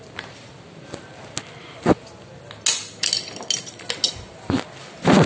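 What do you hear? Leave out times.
Small plastic pencil sharpeners and erasers clicking and knocking against each other and the cardboard box as a hand sorts through them: scattered taps.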